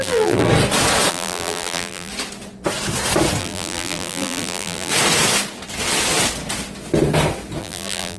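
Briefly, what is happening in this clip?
Brown packing paper rustling and crinkling as it is handled and pulled away, with irregular clicks and light metallic clinks from wire deep-fryer baskets.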